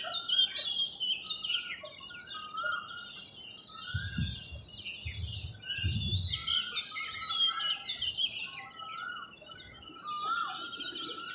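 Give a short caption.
Dawn chorus of many small birds chirping and trilling over one another without a break.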